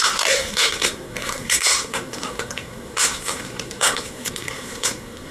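Crinkling, crunching handling noise from something stiff and crackly being handled, in an irregular string of sharp crackles.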